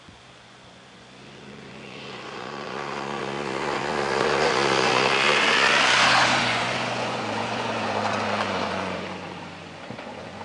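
Adventure motorcycle riding past on a gravel road, its engine and tyre noise on the gravel swelling as it approaches. It is loudest about six seconds in, then fades as it moves away.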